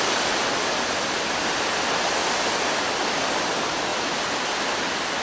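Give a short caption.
Sea surf breaking on a rocky shore.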